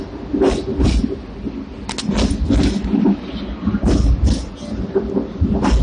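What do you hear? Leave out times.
Hong Kong seventh-generation tram running along its track: a steady rumble and hum, broken by frequent, irregular sharp clacks and rattles.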